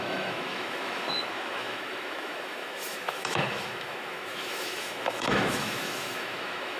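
Handling clicks and knocks around the third-row seats: a pair of sharp clicks about three seconds in, then a louder cluster of knocks about two seconds later, over a steady background hiss.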